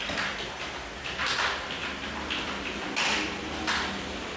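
Typing on a computer keyboard: irregular keystroke clicks, with the loudest key presses about one and a half seconds in and about three seconds in.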